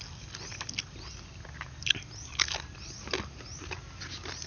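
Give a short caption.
Close-up eating sounds: a man chewing and biting into grilled field frog and sticky rice, with scattered sharp crunches and smacks. A steady high-pitched insect trill carries on underneath.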